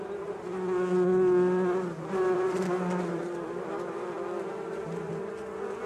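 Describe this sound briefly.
A swarm of bees buzzing.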